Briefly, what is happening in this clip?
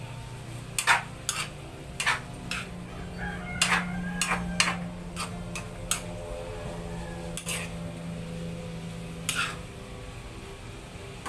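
Metal spatula scraping and knocking against a wok as bitter melon and carrots are stir-fried, over a steady sizzle and a low hum.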